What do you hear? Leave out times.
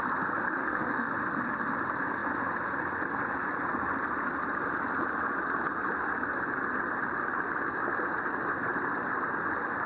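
Steady rush of shallow water running over a concrete slope and pouring from a drain culvert.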